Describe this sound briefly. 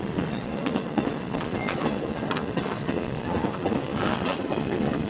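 Passenger coaches of a steam train rolling past, wheels clicking over the rail joints.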